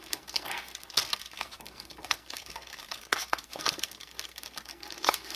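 Irregular scraping, rustling and clicking as a handheld Motorola HT1000 radio is worked loose by hand from its stiff old belt pouch.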